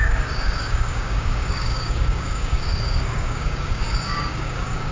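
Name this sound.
rooster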